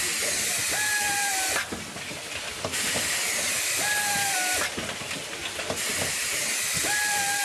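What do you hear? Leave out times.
Automatic linear capping machine running through its cycle.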